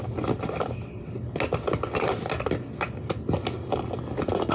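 Irregular rustling and clicking of small objects being handled close to the microphone, in two busier spells.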